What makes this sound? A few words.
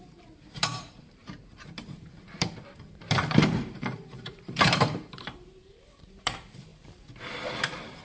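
heater parts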